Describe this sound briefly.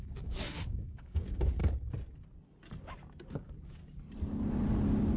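Irregular knocks and handling noises on a fishing boat's deck, with wind gusting on the microphone.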